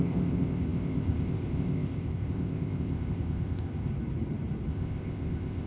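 Cabin noise of a Boeing 737 taxiing, heard from a window seat over the wing: a steady low rumble of its CFM56 engines at taxi idle, with a faint high whine.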